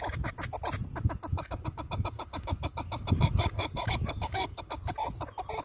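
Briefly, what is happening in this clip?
Caged chukar partridge calling.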